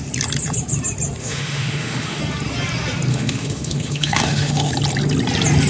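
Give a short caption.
A hand splashing and stirring shallow rice-field water against a mud bank, with water running.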